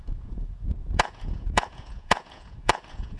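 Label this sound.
pistol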